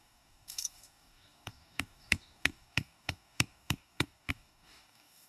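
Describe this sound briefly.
Tent stakes being knocked into the ground with a hand-held rock.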